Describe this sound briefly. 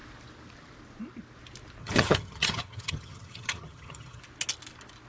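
Clatter of bowfishing gear being handled on a boat deck.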